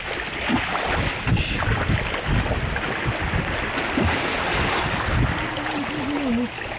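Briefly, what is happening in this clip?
Wind buffeting the microphone over small waves washing on a sandy shore and sloshing around people wading, with faint voices in the background.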